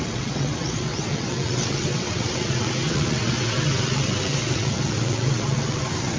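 Steady outdoor background noise: an even hiss over a low hum, like distant traffic. A few faint, short high chirps about half a second in.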